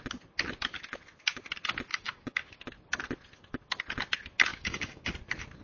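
Typing on a computer keyboard, the keys clicking in quick, irregular runs with short pauses between them.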